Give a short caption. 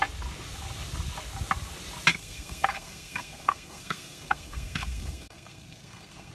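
A metal slotted spoon stirring shallots, garlic, dried red chillies and whole spices roasting in a large aluminium kadai, with irregular clinks and scrapes of metal on the pan.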